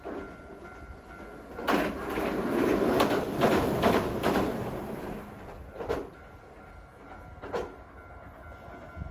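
A Hiroshima Electric Railway 3950-series tram crossing a steel girder bridge, its wheels clacking over the rail joints. The passing noise is loudest from about two to five seconds in, and two more separate clacks follow as the rear bogies cross.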